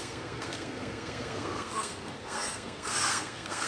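A sharp click, then several short breathy puffs and sniffs about half a second apart: a person drawing in air as if smoking.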